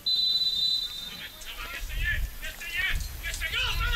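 Referee's whistle blown once, a short steady high blast, the signal for the set piece to be taken. Faint shouts from players on the pitch follow in the second half.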